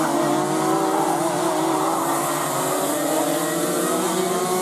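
A pack of racing go-karts running on the circuit: several kart engines at once, each at its own pitch, rising and falling as they work through the corner.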